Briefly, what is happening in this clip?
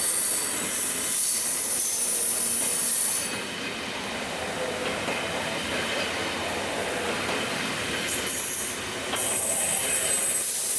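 A train rolling past at close range with its wheels squealing in several steady tones, over the clatter of wheels crossing rail joints.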